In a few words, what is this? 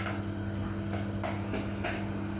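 mixing bowl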